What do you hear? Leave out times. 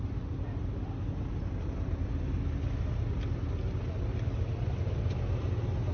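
Wind buffeting the phone's microphone, a steady low rumble that grows slightly louder, over street traffic.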